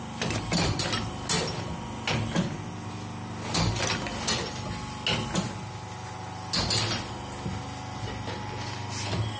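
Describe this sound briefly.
Hydraulic injection-moulding machine for water-gallon caps running.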